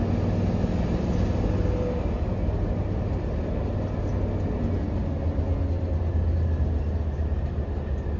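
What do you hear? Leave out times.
Hino AK8 diesel bus under way, heard from inside the cabin: a steady low engine drone with road noise.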